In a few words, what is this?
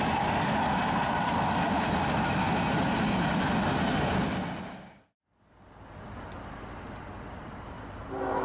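train horn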